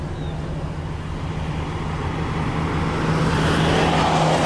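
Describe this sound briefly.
Departing jet airliner's engine noise fading away as it climbs out after take-off.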